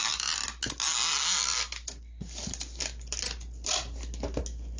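Clear packing tape unrolling from a tape gun along a cardboard box seam: two long pulls of about a second each in the first two seconds. After that, a hand rubs and presses the tape onto the cardboard, with soft scratches and light taps.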